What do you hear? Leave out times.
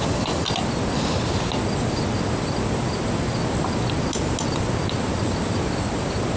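A torque wrench and socket tightening a connecting-rod cap bolt on a Briggs & Stratton mower engine, making a few scattered sharp metallic clicks.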